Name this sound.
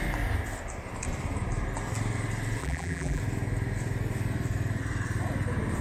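horse hooves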